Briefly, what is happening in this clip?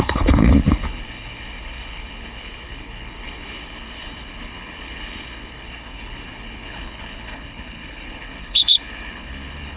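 A coach's whistle gives three short blasts.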